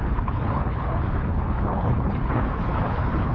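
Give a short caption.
Strong wind buffeting an action camera's microphone, mixed with water rushing past the hulls of a Hobie 16 catamaran sailing fast. A steady, dense roar.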